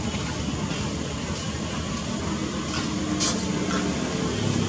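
Steady outdoor background noise with a low rumble, a brief click about three seconds in, and a low hum that grows louder near the end.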